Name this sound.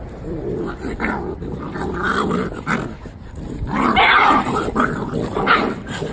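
puppy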